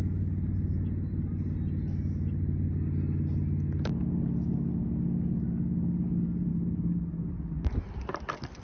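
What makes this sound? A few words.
car engine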